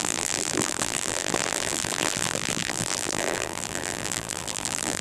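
Domestic geese flapping their wings and scuffling on wet ground, a dense run of irregular flaps and scrapes.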